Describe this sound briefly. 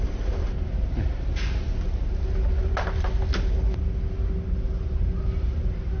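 Steady low drone of the ferry's engines heard inside the ship.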